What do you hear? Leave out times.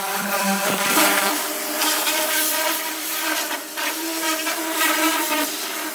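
Pressure washer spraying the underside of a chemically stripped car body: a steady motor drone under the hiss of the water jet on sheet metal, blasting off loosened paint and seam sealer.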